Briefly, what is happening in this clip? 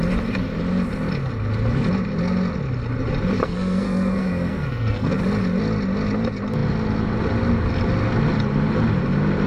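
Polaris RZR 900 side-by-side's twin-cylinder engine running under way.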